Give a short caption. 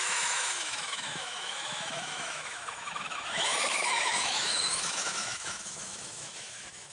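Electric RC car motor whining under throttle.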